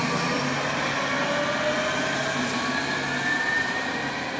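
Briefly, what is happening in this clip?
Alstom Citadis electric tram running on street track with a steady low hum.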